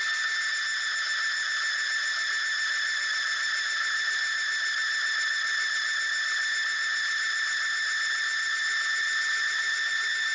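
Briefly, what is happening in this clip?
Oil film strength tester running under load in hot engine oil: the test sample rubs against the motor-driven rotating ring, giving a loud, steady, high-pitched squeal.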